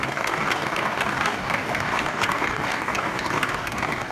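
Audience in a hall applauding: many hands clapping in a dense, even spray.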